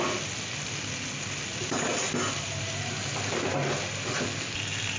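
Butter sizzling steadily as it melts in a granite-coated wok over a low gas flame, with a few brief clinks, loudest about two seconds in.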